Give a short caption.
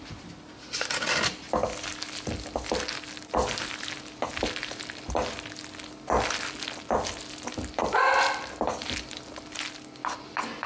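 Kitchen handling sounds.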